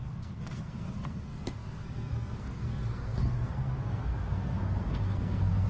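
A car's engine running, a low steady drone that grows gradually louder, with a few faint ticks.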